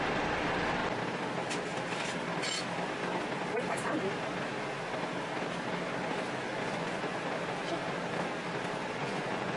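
A kitchen knife cutting through a loaf of bread on a wooden cutting board, with a few sharp knocks and crunches, the loudest about three and a half seconds in, over a steady background hum.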